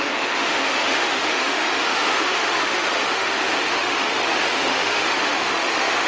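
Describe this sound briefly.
Steady rolling noise of a long freight train of open coal wagons passing on steel rails.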